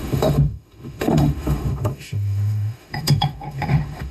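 A small wooden drawer being pulled open with its contents rattling, and glass jars clinking as they are handled, in several separate knocks and clinks.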